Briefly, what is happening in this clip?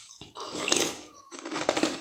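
Close-up crunching and chewing of hard frozen ice balls in the mouth: a dense run of sharp crunches with a few brief pauses.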